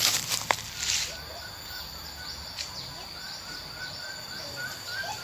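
Rustling noise for about the first second, then outdoor ambience: a bird calling in a run of short repeated chirps, about two a second, over a steady high insect drone.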